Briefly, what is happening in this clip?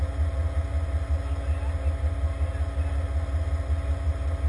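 Heavy truck's diesel engine idling steadily, a constant low rumble.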